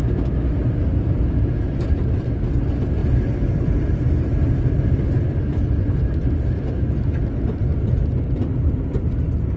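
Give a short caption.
Truck's diesel engine and road noise heard from inside the cab while driving, a steady low rumble whose engine note shifts a few times.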